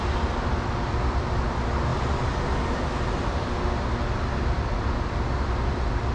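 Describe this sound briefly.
Steady road-traffic noise with a constant mechanical hum underneath.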